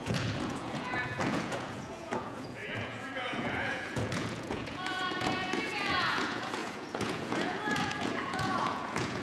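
A basketball bouncing and sneakers thudding on a hardwood gym floor as players run and dribble up the court, repeated thuds throughout, with spectators' and players' voices in the gymnasium.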